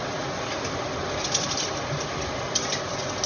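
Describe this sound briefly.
Range hood fan running at full speed over lamb chops sizzling in a grill pan, a steady noise.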